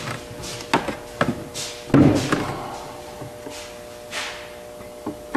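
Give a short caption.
Scattered clicks and taps of hands and a marker on a hard plastic boat console.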